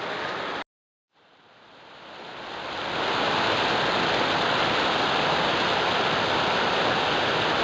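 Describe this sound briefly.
Mountain stream rushing over rocks in small cascades, a steady rush of white water.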